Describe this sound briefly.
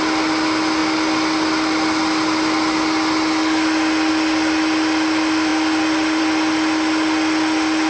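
Hot-air gun switched on and running, a steady fan hum over a rush of blowing air.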